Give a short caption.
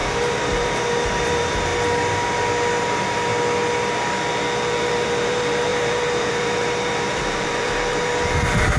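Blower of a window water-test pressure rig running steadily with a constant whine, holding the sealed chamber under pressure for an ASTM E1105 test at the equivalent of 34 mph wind.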